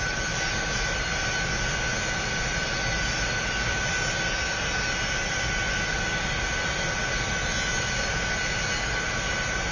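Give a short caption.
Steady drone of a running biomass-fired boiler plant's fans and motors, with a constant high whine over it.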